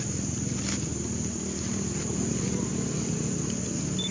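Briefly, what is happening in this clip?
Steady outdoor background: a low rumble like passing or idling vehicles.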